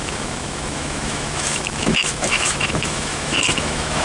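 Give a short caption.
Paintbrush stroking and dabbing liquid waterproofing membrane onto a cement-board wall around a shower valve: faint, with a few soft scratchy brush strokes.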